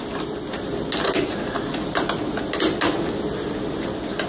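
A wrench clicking against a car battery's terminal clamp bolt as the clamp is tightened. It makes a handful of short, sharp, irregularly spaced clicks.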